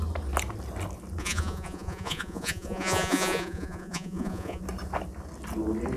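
Close-up chewing of a hand-fed mouthful of rice and fried fish: wet mouth clicks and smacks, with a longer, louder wet sound about two and a half seconds in.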